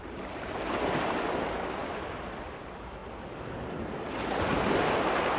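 Ocean surf: waves washing in, fading up from silence and swelling twice, first about half a second in and again near the end, with a steady hiss between.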